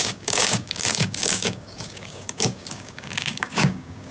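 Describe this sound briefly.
Hands squeezing and pressing slime.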